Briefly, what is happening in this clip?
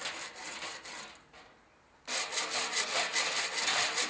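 Handsaw cutting through a deer skull clamped in a skull-cutting jig: quick back-and-forth strokes of the blade through bone.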